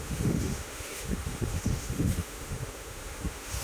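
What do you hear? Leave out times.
Honeybees buzzing around their opened nest, a steady hum, over irregular rustling of leaves and grass and sharp clicks and scrapes as the wax comb is cut and handled.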